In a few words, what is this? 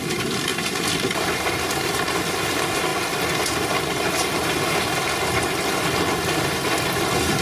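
rain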